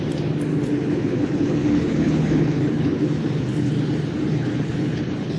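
A loud, steady low drone with a faint hum in it, and a few light clicks on top.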